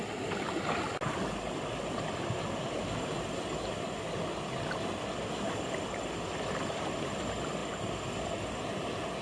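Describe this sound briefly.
Shallow stream water running steadily.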